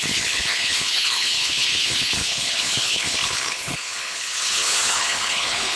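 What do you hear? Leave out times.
Angle grinder with a cutting disc cutting through a steel upper control arm (A-arm), the disc's pitch wavering under load.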